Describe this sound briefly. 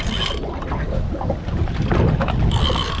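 Wind buffeting the microphone over the wash of open water around a small boat, with scattered small knocks.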